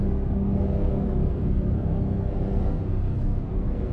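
A vehicle engine running steadily, a low drone with a few held tones over a rumble.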